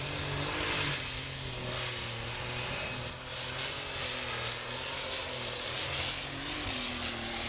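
Turbocharged diesel engine of a Super Stock pulling tractor running flat out as it drags the weight-transfer sled down the track, a loud steady run with a thin high whistle over it.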